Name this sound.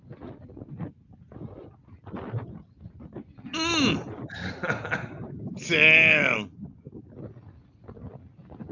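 shouting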